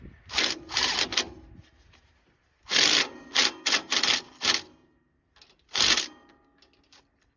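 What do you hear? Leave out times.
Cordless impact driver hammering the clutch retaining bolt tight onto the Kohler 7HP engine's crankshaft, run in a series of short bursts with pauses between them as the reinstalled sawmill clutch is snugged down.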